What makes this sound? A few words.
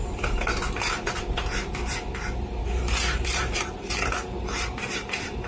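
stir stick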